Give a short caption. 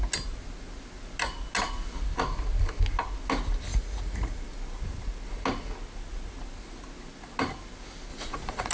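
Screwdriver turning out the spring-loaded mounting screws of a stock CPU cooler on a motherboard, the metal tip and screws giving irregular sharp clicks and ticks, about fifteen over the span.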